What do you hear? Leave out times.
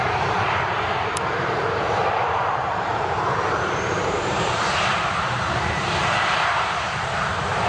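Boeing 737-300's CFM56-3 turbofan engines at takeoff power as the jet starts its takeoff roll, loud and steady throughout.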